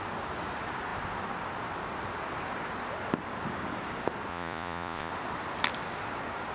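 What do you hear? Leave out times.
Distant aerial fireworks going off as about six sharp bangs at uneven intervals, over a steady hum of city traffic.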